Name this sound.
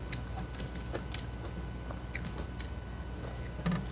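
chewing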